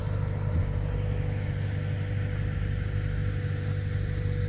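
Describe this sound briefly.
An engine running steadily with an even, unchanging hum.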